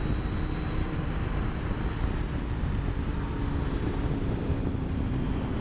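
2020 Kawasaki Z900's 948 cc inline-four engine running at a steady cruise, its note holding nearly even, under heavy wind noise on the microphone from riding at speed.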